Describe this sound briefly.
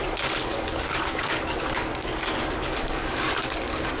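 Mukbang eating sounds: several people chewing and smacking their lips while picking food by hand off a loaded tray, heard as frequent short clicks, crackles and crunches.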